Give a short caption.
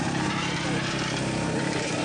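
Several small racing-kart engines running steadily together as the karts circle at reduced speed under a caution, with spectators' voices over them.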